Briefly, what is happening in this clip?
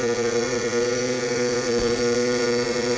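Induction bearing heater humming loudly and steadily at mains frequency while it heats a small bearing so it will slide onto the shaft.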